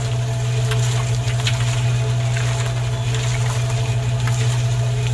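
Small electric motor of a miniature model drum mixer running with a steady low hum.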